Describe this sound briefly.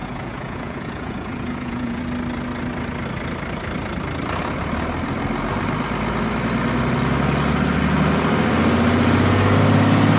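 Ford 7.8L diesel engine of a 1988 Ford F800 running at a low idle.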